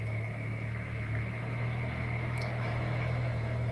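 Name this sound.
engine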